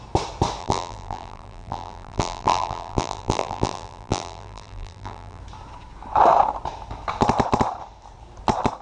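Paintball markers firing in sharp, scattered shots, with a quick burst of about five shots about three quarters of the way through and two more just after.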